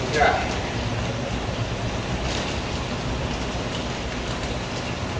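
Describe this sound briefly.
Steady rushing hiss of running water from the shop's aquarium filtration, with a few light crinkles as a plastic fish bag is handled.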